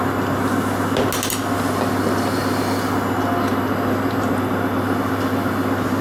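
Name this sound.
plastic bottle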